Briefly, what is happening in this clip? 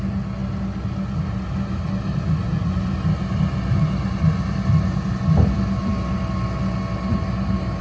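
Dump truck engine running steadily while its raised bed tips a load of red oak and pine logs.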